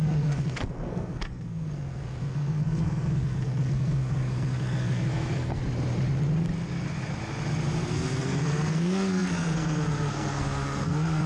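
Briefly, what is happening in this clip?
Turbocharged Arctic Cat M8000 snowmobile's two-stroke twin engine running under throttle.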